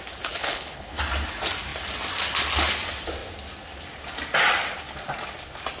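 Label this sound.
plastic packaging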